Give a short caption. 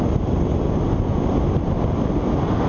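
Steady wind rush over the microphone of a motorcycle-mounted camera riding at motorway speed, with the motorcycle's running and road noise underneath.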